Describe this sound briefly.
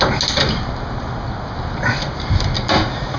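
Scattered light clicks and clinks of metal tools and parts being handled.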